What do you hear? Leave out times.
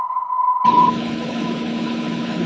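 Censor bleeps: a steady high-pitched tone laid over the audio to mask abusive words.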